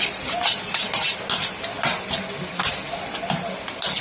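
Metal spoon stirring raw chicken pieces and beaten egg in a stainless steel bowl: irregular clinks and scrapes of spoon on steel with wet squelching, with sharper knocks about two seconds in and near the end.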